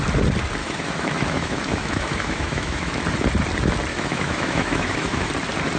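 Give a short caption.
Heavy typhoon rain pouring down on trees and leaves: a dense, steady hiss.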